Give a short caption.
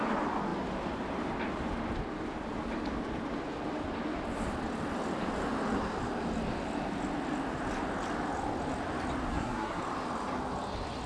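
Wind buffeting the microphone of a camera on a moving bicycle, a steady low rumble, with road traffic passing on the road alongside.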